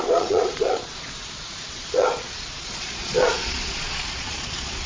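A dog barking: a quick run of about six yaps in the first second, then two single barks a little over a second apart.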